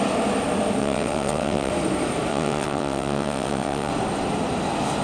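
Aircraft turbine engines running steadily at taxi power: an even rush of noise with a faint high whine over it.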